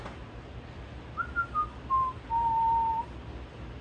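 A person whistling a short falling phrase: a few quick notes stepping down to one longer held note.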